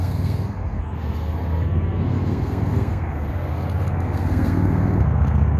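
Road traffic from the highway below, with a low rumble throughout. A vehicle engine climbs in pitch as it accelerates, then holds steady for the last couple of seconds.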